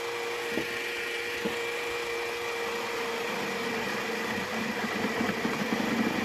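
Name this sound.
jigsaw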